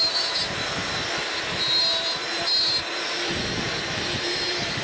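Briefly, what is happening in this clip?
CNC router spindle cutting wood while a shop vacuum draws dust through the router's dust shoe: a steady whine of motors and suction.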